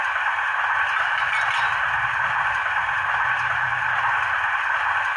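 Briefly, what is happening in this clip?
A sound-fitted OO gauge Bachmann Class 03 diesel shunter model idling at a standstill: its DCC sound decoder plays a steady diesel engine idle through the model's small speaker.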